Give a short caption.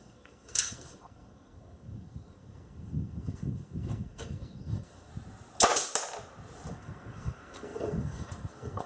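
Pneumatic staple gun driving one-inch staples through pine framing into a plywood wall panel: four sharp shots at uneven intervals.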